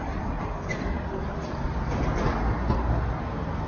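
Outdoor urban background noise: a steady low rumble of traffic that swells a little around the middle, with a few faint clicks.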